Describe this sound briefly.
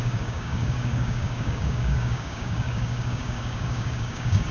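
An engine running steadily, a low rumble with a constant hum.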